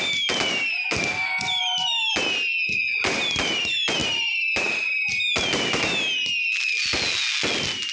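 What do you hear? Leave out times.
Continuous barrage of aerial fireworks: rapid loud bangs one after another.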